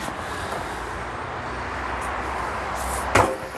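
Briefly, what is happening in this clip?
A removed car tire being lifted off a manual tire changer and handled.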